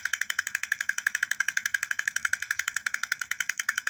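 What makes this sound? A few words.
toy drum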